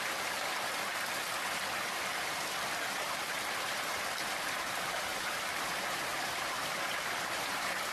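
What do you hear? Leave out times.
Heavy rain falling steadily, an even hiss of countless drops.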